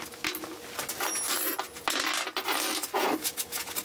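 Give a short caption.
Steel blacksmith tongs, hammers and a rack bar clanking and clinking as they are handled, lifted off a wall rack and dropped into a bucket. It is an irregular run of sharp metallic knocks, some of them ringing briefly.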